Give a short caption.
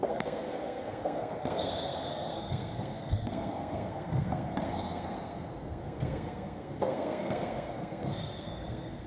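A racketball rally: irregular sharp knocks as the ball is struck by the rackets and smacks off the court walls and floor, with short high squeaks of shoes on the wooden floor in between.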